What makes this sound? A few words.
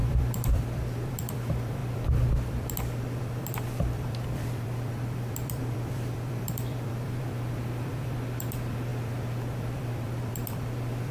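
computer mouse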